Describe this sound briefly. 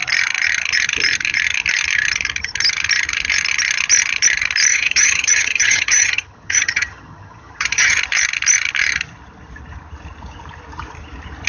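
Spinning fishing reel clicking and ratcheting as line is taken and wound in, with a fish on the line.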